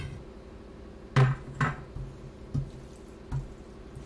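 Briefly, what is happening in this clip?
A string of sharp clinks and knocks of glass and steel dishes being handled and set down on the table.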